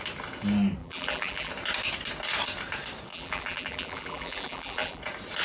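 Chopsticks clicking and tapping irregularly against a metal camping pot and bowl while noodles are being eaten, with a short hummed "mm" just before half a second in.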